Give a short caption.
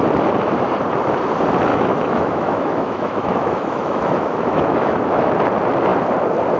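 Wind blowing across the microphone in a steady rush, over the wash of choppy water.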